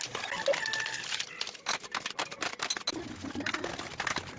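Light, quick clicks, taps and rustles of hands handling food packaging: a plastic food pack taken out of a fridge, then eggs set into a clear plastic egg tray.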